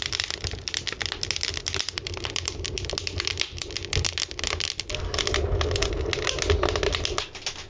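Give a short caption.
Split logs burning in a cast-iron Fisher wood stove, crackling and popping thickly over a low rumble of the fire.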